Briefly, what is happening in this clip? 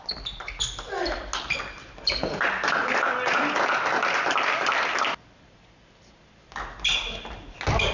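Table tennis ball clicking back and forth off bats and table in quick rallies.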